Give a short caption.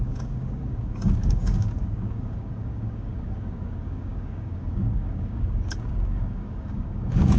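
Car driving, with a steady low engine and road rumble and a few short knocks.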